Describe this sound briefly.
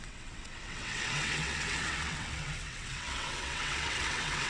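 Joyance JT30L-606 electric crop-spraying drone's rotors humming.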